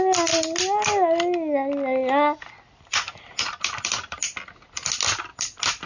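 A young child sings a few long, gliding notes, which stop about two seconds in. Under the singing and after it come sharp clicks and snaps of plastic parts as a toy transforming robot is folded and locked together.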